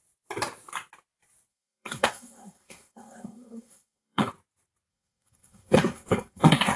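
Rummaging through a cardboard box of packaged items: irregular rustling, scraping and knocks, loudest near the end. A short low hum or whine comes a little over three seconds in.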